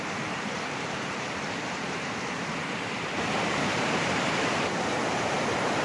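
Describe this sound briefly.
Fast-flowing river rushing over rocks in whitewater rapids.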